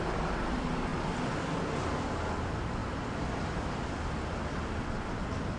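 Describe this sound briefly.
City street traffic.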